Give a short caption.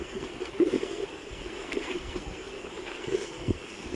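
Steady rush of flowing stream water, with irregular low bumps on the microphone throughout.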